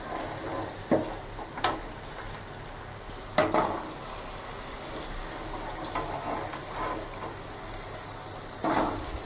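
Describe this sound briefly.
Balushahi frying in hot oil in a kadhai, sizzling steadily, with several sharp clinks of a metal skimmer against the pan as the pieces are turned and lifted out.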